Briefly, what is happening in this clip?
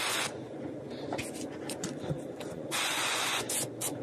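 Iwata Eclipse airbrush hissing in bursts.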